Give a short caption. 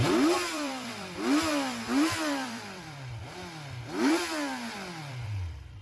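Kawasaki 900 naked bike's inline-four engine through its stock exhaust.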